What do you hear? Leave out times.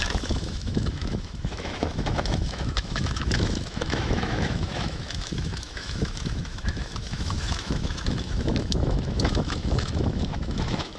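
Mountain bike descending a dirt and stone trail at speed: tyres rolling over loose ground and the bike clattering and rattling over bumps, with constant wind on the microphone.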